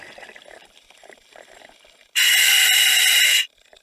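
Diver breathing on scuba in a full face mask: one steady hiss of air drawn through the demand regulator, lasting just over a second, about halfway through.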